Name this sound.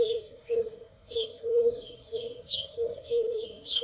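birds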